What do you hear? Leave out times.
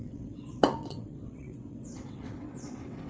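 Aerosol carburettor cleaner sprayed in many short bursts, in clusters with pauses between, onto motorcycle starter-motor parts to wash off crusted dirt.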